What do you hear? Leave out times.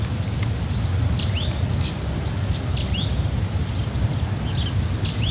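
Birds calling outdoors.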